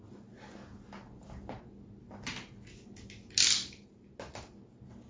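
Handling noise from unpacking: soft rustles and light clicks as a zippered camera carrying case is set down and a utility knife is picked up. One loud, brief scrape comes a little before three and a half seconds in, and a few sharp clicks follow near the end.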